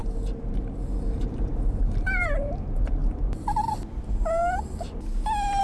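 Italian greyhound whining and crying in a series of about five high-pitched cries, some sliding down and some rising, with a longer held cry near the end. A steady low rumble from the car runs underneath.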